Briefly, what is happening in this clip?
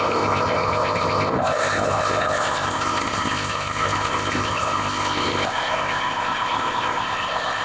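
JCB 3DX backhoe loader: a cab door shuts.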